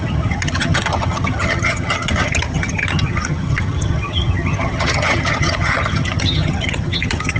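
Several cats crunching dry kibble from a bowl: a scatter of small, irregular crunches and clicks, over a steady low rumble.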